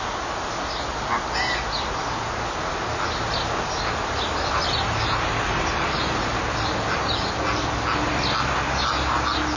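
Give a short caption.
A flock of American flamingos honking.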